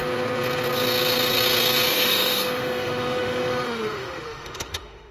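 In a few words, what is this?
milling machine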